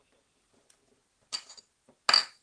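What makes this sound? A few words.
handling noise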